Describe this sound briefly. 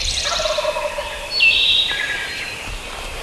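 A wild turkey gobbler gobbling again and again, several times, with other birds calling around it.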